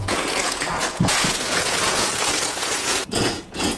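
Plastic film wrapping crinkling and tearing as it is handled and cut open, with a couple of short pauses after about three seconds.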